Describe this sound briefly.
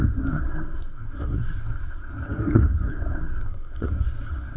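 Single racing scull being rowed at a steady, easy rate.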